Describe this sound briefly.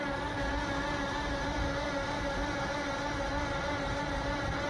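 Class 57 diesel locomotive with its EMD 645 V12 two-stroke engine during a cold start: a steady, slightly wavering mechanical whine.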